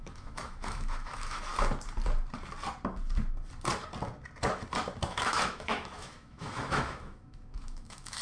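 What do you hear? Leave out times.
Trading-card packs being torn open by hand, the wrappers crinkling, with irregular rustles, scrapes and light taps of cardboard and cards.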